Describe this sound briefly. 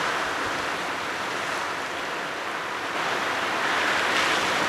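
Sea surf breaking on a rocky shore.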